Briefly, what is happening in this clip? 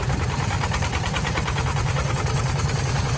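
D15 single-cylinder diesel engine running steadily with a rapid, even beat, powering a homemade hydraulic pile-driving rig.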